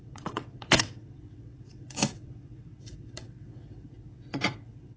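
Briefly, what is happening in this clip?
Unboxing of an iPod touch: plastic wrap and cardboard rustling and scratching, with scattered sharp clicks and taps as the box, the plastic-wrapped iPod and the plastic earbuds case are handled.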